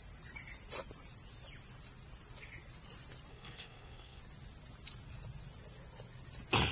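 Steady high-pitched drone of insects in the plantation, with a few soft clicks of a fork against a plastic bowl, the sharpest near the end.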